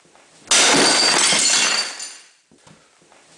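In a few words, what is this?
breaking toilet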